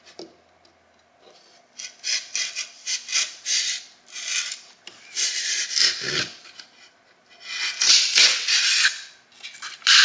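Snap-off utility knife blade sawing through polystyrene moulding trim: a run of short scraping strokes that begins a couple of seconds in, one of them longer, with a couple of sharp clicks near the end.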